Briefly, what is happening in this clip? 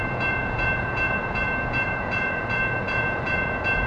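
Railroad crossing warning bell ringing with a rapid, even, unbroken series of dings while the crossing is active: the signal that a light rail train is approaching and the gates are down.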